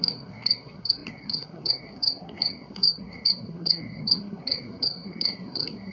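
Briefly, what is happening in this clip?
Crickets chirping.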